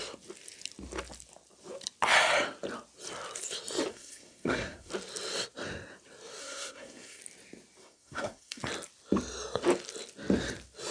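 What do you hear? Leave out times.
A hand squishing and mixing wet cooked rice with sag (cooked leafy greens) on a tray: irregular wet squelches, pats and clicks, with no steady rhythm.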